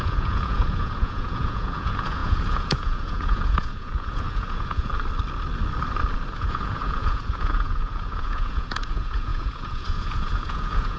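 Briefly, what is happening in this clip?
Mountain bike rolling along dirt singletrack: rumbling tyre and wind noise on the microphone, with a steady high hum and a few faint clicks and rattles from the bike.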